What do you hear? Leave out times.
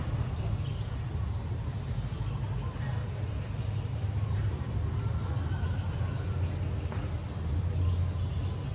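Insects droning in one steady high-pitched tone over a constant low rumble, with a few faint short chirps now and then.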